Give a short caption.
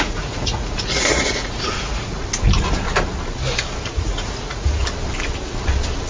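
Instant noodles slurped and chewed close to the microphone.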